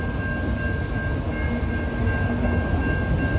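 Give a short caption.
Rumble of a CN autorack freight train's steel wheels on the rails as the cars roll steadily past, with a steady high-pitched tone running over it.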